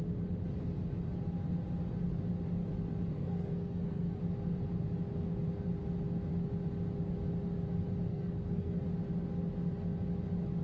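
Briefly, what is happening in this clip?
Steady jet engine and airflow noise inside the cabin of an Airbus A320, heard from a seat over the wing.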